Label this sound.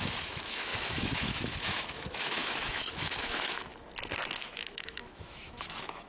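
plastic bag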